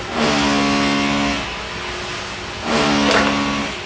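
Electric motor of a power tool from renovation works in the building, running with a steady hum for about a second, then again briefly near the end with a sharp click.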